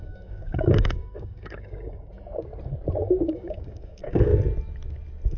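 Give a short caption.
Muffled water noise picked up underwater.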